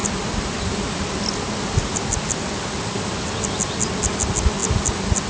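Insects in a flowering lavender field: a steady low buzz of honeybees working the flowers, with several quick runs of short, high chirps. A few low thumps of wind on the microphone come mostly in the second half.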